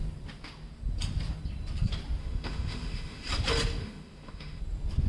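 Footsteps on a bare concrete hallway floor with camera-handling rumble, as the person walks along. There are irregular knocks and clicks, the sharpest a little after three seconds in.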